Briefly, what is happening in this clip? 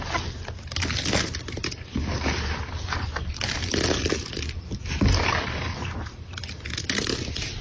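Soapy, soaked sponge being squeezed: wet crackling of suds and water running out.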